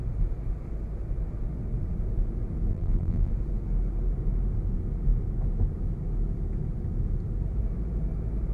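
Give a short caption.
A 2016 VW Golf GTI Performance's 2.0-litre turbocharged four-cylinder engine and its tyres, heard from inside the cabin while driving at town and country-road speeds: a steady low rumble.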